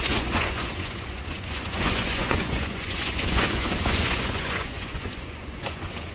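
Strong gusty wind buffeting a nylon tent, the fabric flapping and snapping in several gusts over a heavy wind rumble on the microphone.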